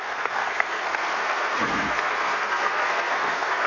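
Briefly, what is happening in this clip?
Audience applauding: dense clapping that breaks out abruptly and holds steady.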